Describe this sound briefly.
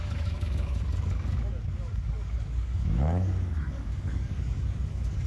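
Classic car engines rumbling amid crowd voices.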